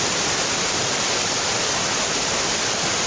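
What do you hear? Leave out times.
Mountain torrent rushing and churning over rocks: a loud, steady whitewater rush.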